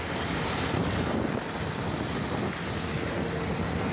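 Combine harvester's engine and machinery running steadily, heard from the operator's seat, a loud even din with a low hum under it.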